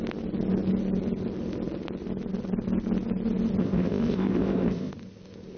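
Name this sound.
aircraft engine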